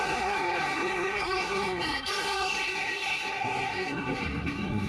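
Diesel locomotive's air horn sounding one long chord that cuts off about four seconds in, over the rumble and clatter of a passing train's wheels.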